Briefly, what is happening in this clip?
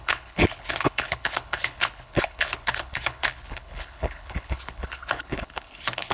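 A tarot deck being shuffled by hand.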